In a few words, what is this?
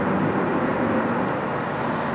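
engine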